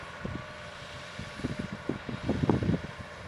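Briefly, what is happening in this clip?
Case IH Puma 215 tractor's six-cylinder diesel engine running steadily under load as it pulls a land leveller pushing soil.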